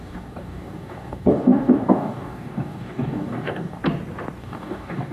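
Three quick knocks on a door about a second in, followed by irregular footsteps crossing the room.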